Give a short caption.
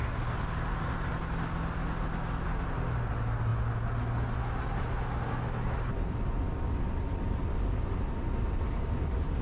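Inside the cab of a motorhome on a Chevy P30 chassis with a 7.4 L 454 big-block V8, at freeway speed: a steady engine drone under road and wind noise.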